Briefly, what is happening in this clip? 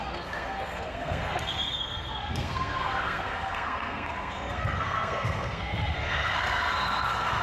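Busy indoor volleyball gym: volleyballs being struck and bouncing on the hardwood court, with players' voices echoing around the hall. Brief high-pitched squeaks cut through now and then.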